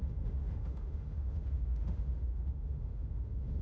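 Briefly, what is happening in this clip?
Vehicle driving along a road: a steady low rumble of engine and road noise.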